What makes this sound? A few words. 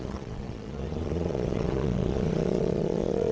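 motorbike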